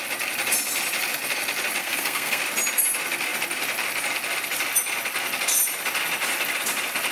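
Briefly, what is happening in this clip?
Face-milling cutter on a plano milling machine cutting a metal press brake holder profile: a loud, steady cutting noise with a strong high edge, broken by scattered sharp ticks.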